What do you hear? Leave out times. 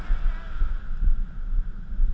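Gusty wind buffeting the action camera's microphone, with small waves washing up on the sand.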